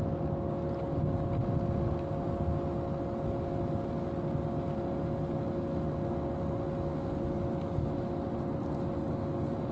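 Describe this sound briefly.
A motor or engine running steadily, a low even drone with a few fixed hum tones over it.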